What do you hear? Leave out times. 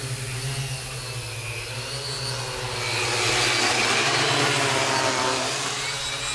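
Multirotor drone with 400 kV brushless motors and 14-inch propellers flying back in to land: a steady propeller drone with a whine that wavers up and down as the motors change speed.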